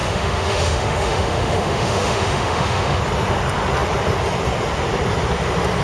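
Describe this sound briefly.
Heavy diesel earthmoving plant running steadily: Volvo articulated dump trucks and a Caterpillar D6R crawler dozer working in mud, the engines a continuous loud drone.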